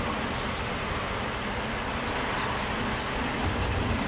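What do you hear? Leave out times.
Steady outdoor background noise with a low rumble of distant road traffic.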